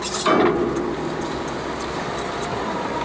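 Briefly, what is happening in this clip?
Car driving through deep floodwater, heard from inside the cabin.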